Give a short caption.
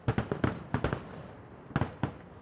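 Aerial fireworks shells bursting in a rapid string of bangs and pops.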